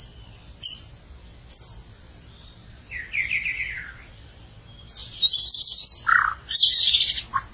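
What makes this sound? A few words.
songbird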